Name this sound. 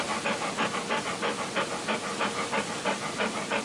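dog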